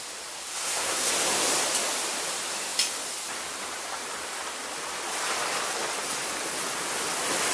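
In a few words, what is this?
ocean waves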